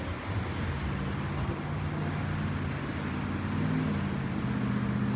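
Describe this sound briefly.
Road traffic rumble.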